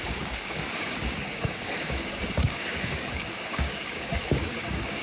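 Steady rushing of flowing water, with a few soft footsteps on a trail.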